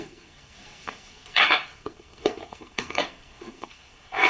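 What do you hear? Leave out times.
A plastic food storage container and its snap-on lid handled on a tiled kitchen counter: a string of clicks, knocks and rustles as the lid comes off and the snacks inside are handled.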